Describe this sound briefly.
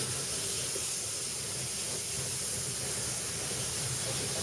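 Double-chimneyed MÁV class 424 steam locomotive starting away with a long train.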